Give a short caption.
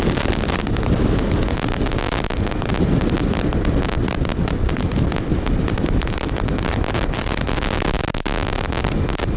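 Heavy wind noise on the microphone as a Yamaha XMAX 300 scooter runs at about 115 km/h, with its single-cylinder engine and road noise droning underneath, steady throughout.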